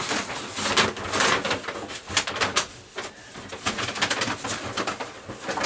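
Off-camera rustling and crinkling of product packaging being rummaged for and handled, a dense run of crackles and small clicks.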